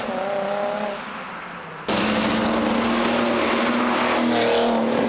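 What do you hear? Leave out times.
Performance car engines revving and accelerating hard, beginning with a Nissan 350Z's V6: the engine note climbs in repeated sweeps as it pulls away through the gears.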